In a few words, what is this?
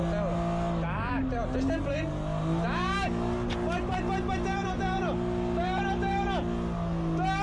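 car engine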